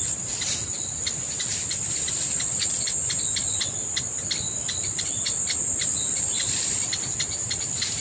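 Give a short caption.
Steady high-pitched insect drone.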